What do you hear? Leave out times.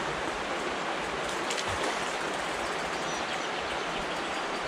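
River water flowing over a rocky bank, a steady rushing noise with no distinct events.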